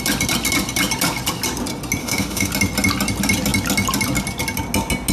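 Hand wire whisk beating milk, egg and melted butter in a ceramic bowl, the wires ticking rapidly against the bowl's side; the ticking stops shortly before the end as the whisk is lifted out.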